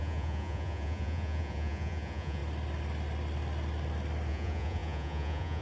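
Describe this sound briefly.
Diesel tractor engine running steadily and loudly, a constant low hum with a broad noisy wash over it.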